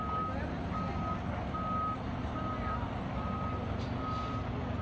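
A fire engine's reversing alarm beeps steadily, about one beep a second, over the rumble of its running diesel engine as the rig backs up.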